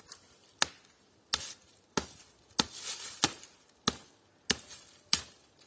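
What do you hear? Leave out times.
Wood being chopped with an axe.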